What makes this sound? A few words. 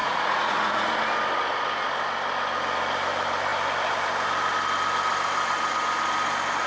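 truck engine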